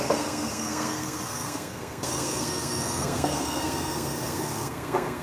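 Steady mechanical hum with a high hiss that cuts out briefly about one and a half seconds in and again near the end, with several sharp clicks or knocks near the start and just before the end.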